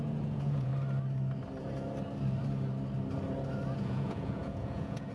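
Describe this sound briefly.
A Cosworth-engined car's engine driven hard on a circuit. Its pitch climbs steadily through each gear and drops sharply at every gear change, several times over.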